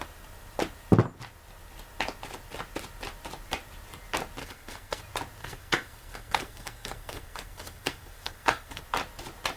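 A deck of oracle cards being shuffled by hand: a run of sharp, irregular clicks and taps, about two or three a second, as the cards strike against each other.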